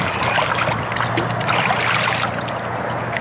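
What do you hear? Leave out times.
Splashing in shallow river water as a released catfish kicks away from the bank and hands work in the water.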